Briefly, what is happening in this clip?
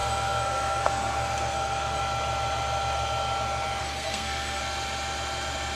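Steady electrical hum and fan-like running noise from the PowerFlex 70 drive's test setup, with a few thin high whining tones.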